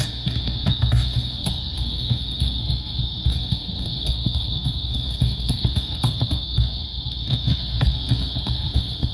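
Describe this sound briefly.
Small plastic clicks and taps of hands handling an HP Pavilion DV6 laptop's bottom case and a screwdriver.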